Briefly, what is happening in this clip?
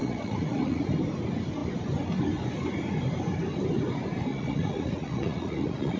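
Steady low noise of a passenger airliner in flight heard inside the cabin: engine and airflow noise with no distinct tones or events.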